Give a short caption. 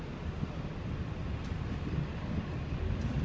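Road traffic heard from inside a moving taxi: a steady rumble of engines and tyres.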